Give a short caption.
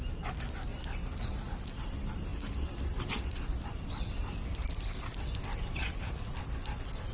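A golden retriever making short, scattered sounds over a steady low rumble and a faint high hiss.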